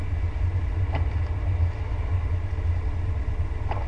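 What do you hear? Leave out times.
Car driving on a rain-wet road, heard from inside the cabin: a steady low rumble of road and engine noise.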